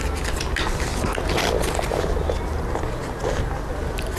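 Tarot deck being shuffled and handled by hand: quiet, irregular card clicks and taps.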